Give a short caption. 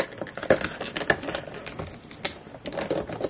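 Small packaging being handled and opened by hand.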